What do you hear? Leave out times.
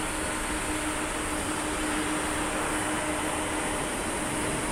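Jet engines of a Boeing 777-200ER at takeoff thrust, Rolls-Royce Trent 892 turbofans, as the airliner lifts off and climbs away: a steady, loud rushing noise with a faint steady hum beneath it.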